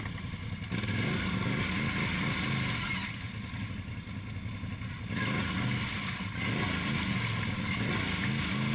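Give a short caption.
ATV engine revved in repeated surges as the quad sits stuck in a deep mud hole, its wheels spinning and churning through mud and water.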